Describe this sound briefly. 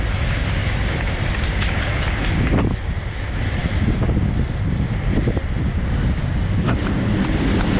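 Heavy wind noise buffeting the microphone of an inline speedskater racing at speed.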